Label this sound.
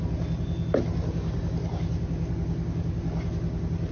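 cooking pot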